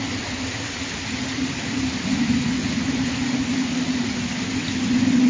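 Steady background hiss with a low, slightly wavering hum underneath, a little louder near the end.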